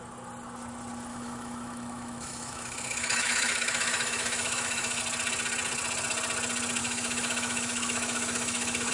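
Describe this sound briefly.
Scroll saw running with a steady motor hum.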